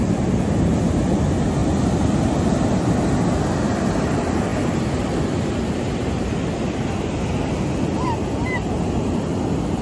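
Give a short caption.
Ocean surf breaking and washing up the beach.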